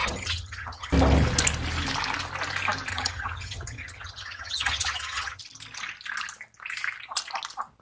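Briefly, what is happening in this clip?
Small fish being washed by hand on a woven bamboo tray: irregular splashing and trickling water as the hands rub through the wet fish.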